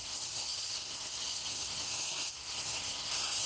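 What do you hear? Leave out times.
Hand-held plasma cutter cutting shapes out of metal plate along templates: a loud, steady hiss of air and arc, broken by a few brief dips as the torch moves between cuts.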